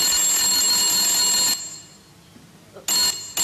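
Telephone bell ringing: one ring of almost two seconds, then two short rings near the end.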